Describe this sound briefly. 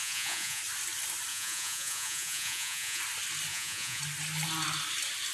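Hot oil sizzling steadily as a disc of athirasam dough fries in a pan over a low flame.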